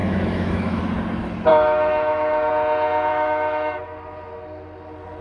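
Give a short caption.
An excursion train's passenger cars roll past, wheels rumbling and clicking on the rails.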